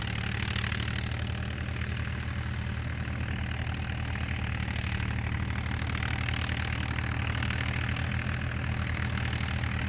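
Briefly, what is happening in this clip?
David Brown 885 tractor's diesel engine working at a constant speed as it drives a Howard Rotavator through maize stalks, a steady low drone.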